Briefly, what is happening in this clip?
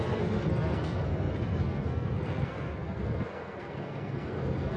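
Freight train wagons rolling past with a steady rumble and the clickety-clack of wheels over rail joints.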